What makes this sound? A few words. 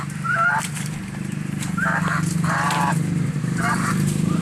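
goose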